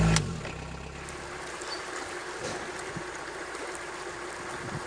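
Narrowboat's Beta Marine diesel engine running loud for a moment, then, after a sudden drop a split second in, a steady lower hum as the boat motors along, with a faint wash of water.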